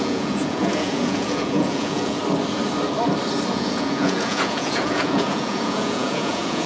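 Vintage Lisbon tram 28 car running along its street rails, heard from inside the car: a steady running noise with a few sharp clicks about four to five seconds in.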